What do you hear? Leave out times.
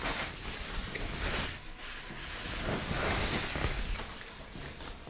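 Protective wrapping rustling and crinkling as it is pulled off a hydrofoil front wing.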